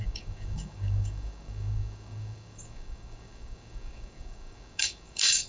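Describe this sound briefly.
Small metallic ticks and clicks of precision repair tools on an iPhone 11: faint ticking of a small screwdriver at the screws.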